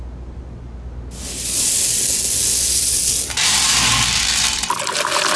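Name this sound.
pouring water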